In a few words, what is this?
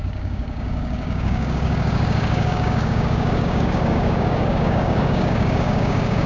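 sawmill engine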